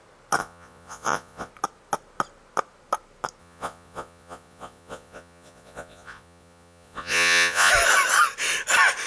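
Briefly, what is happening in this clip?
A person laughing hard.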